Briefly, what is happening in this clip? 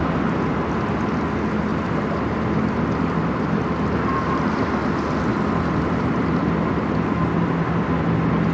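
Great Lakes bulk carrier passing close by: a steady low engine hum over the rush of water along its hull.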